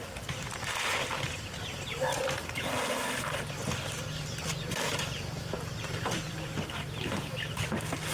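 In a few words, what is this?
knife chopping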